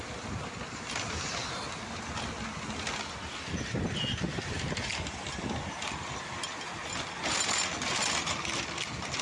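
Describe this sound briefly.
Road and wind noise from a vehicle driving along a highway.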